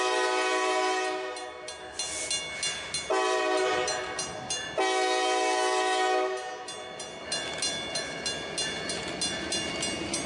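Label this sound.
train horn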